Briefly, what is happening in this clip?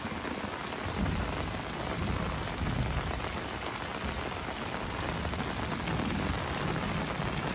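Heavy rain falling steadily on tiled roofs, wet concrete lanes and foliage, with water running off the eaves.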